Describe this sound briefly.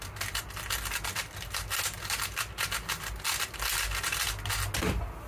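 GAN 12 Maglev 3x3 speedcube being turned fast during a timed solve: a quick, uneven stream of plastic clicks and clacks with short pauses between turn sequences.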